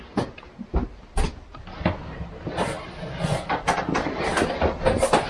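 Clothes and a sheet being picked up and handled: fabric rustling with scattered light knocks and thumps, the rustling thickening about halfway through.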